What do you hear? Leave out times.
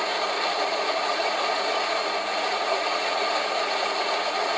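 Steady, unbroken static hiss at a fairly high level.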